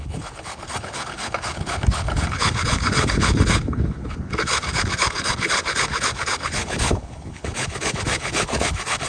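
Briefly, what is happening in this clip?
Fresh carrot being grated on a metal box grater standing on a wooden cutting board: a fast, steady rasping of strokes, broken by two short pauses, with a few dull knocks of the grater and carrot against the board.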